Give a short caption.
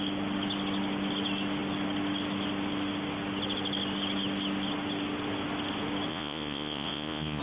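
Outdoor webcam microphone ambience: a steady low electrical hum under hiss, with faint high chirping in short runs now and then.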